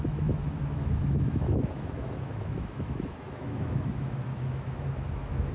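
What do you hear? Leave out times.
A vehicle engine running steadily, its pitch stepping up and down a few times.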